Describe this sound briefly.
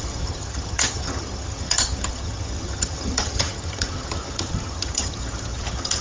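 Small, sharp plastic clicks and taps, about a dozen at irregular intervals, from fingers working a flat ribbon cable into its flip-tab connector inside an open laptop.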